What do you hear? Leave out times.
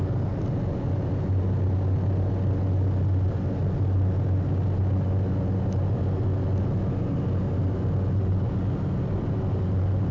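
Cessna 208B Grand Caravan's single PT6A turboprop and propeller at takeoff and climb power, heard inside the cockpit: a loud, steady drone with a deep hum.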